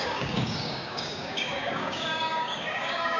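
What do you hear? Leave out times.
A basketball bouncing on a hardwood gym floor during play, amid a steady hubbub of spectators' and players' voices echoing in a large gym.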